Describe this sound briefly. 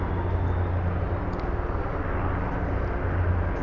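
Formation of military aircraft flying over, a steady low drone of engines.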